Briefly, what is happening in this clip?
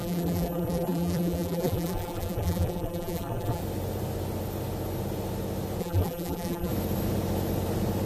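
Aircraft engines and airflow heard from inside the passenger cabin during the descent on approach: a steady, loud drone with a low hum and several even tones that holds without change.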